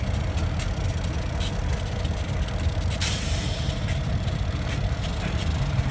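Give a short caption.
Freight train moving off behind Union Pacific and Cotton Belt–painted diesel locomotives, the engines and wheels running steadily as the sound slowly fades.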